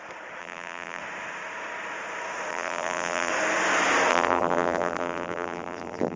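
A motor vehicle passing by. Its noise swells to a peak about four seconds in, then its pitch drops as it moves away. A short knock comes near the end.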